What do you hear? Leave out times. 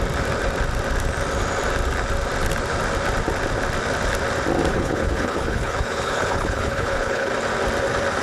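Onboard sound of a Yokomo YD-2 electric RC drift car driving: a steady whine from the electric motor and drivetrain over rumble and tyre scrub from the asphalt.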